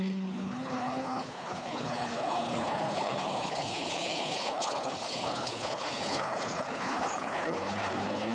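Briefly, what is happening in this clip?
Opel Astra GSi 16V Group A rally car's 2.0-litre four-cylinder engine revving hard through a stage, its note climbing and dropping over and over with gear changes and lifts into corners.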